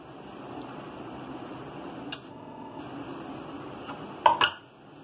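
Steel ladle scraping and clinking against a metal kadai while curry is ladled out, a single clink about halfway and a few sharper, louder knocks near the end, over a steady low hiss.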